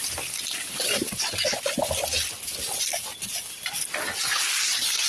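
Goat kids feeding on fresh leaves and cut grass: leaves rustling and crackling as they tug and chew, with a louder burst of rustling about four and a half seconds in.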